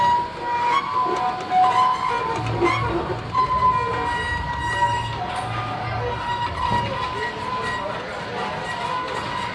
Møhlenpris, Bergen, Norwegen - Bergen - science center Vilvite, centrifugal wheel
Inside the Bergen science center at a handheld centrifugal wheel. The squeaky, singing sound of the turning wheel and moving stand platform inside the overall crowdy atmosphere.
international sound scapes - topographic field recordings and social ambiences
Bergen, Norway, 17 July 2012, ~16:00